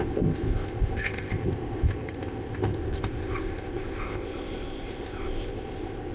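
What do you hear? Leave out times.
Scattered light clicks and metallic clinks from hand-handling of oysters, an oyster knife and metal pieces on a cloth-covered table, over a steady hum.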